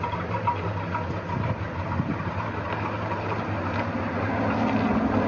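Engine of a vintage DeSoto sedan running at low speed as the car rolls slowly up, growing a little louder near the end.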